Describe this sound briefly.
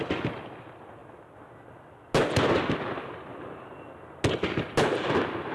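A 16-shot finale rack firework going off: a string of launch thumps and aerial bursts, each with a fading tail.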